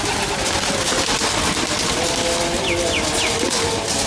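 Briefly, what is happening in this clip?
Birds cooing in low, level notes that overlap one another.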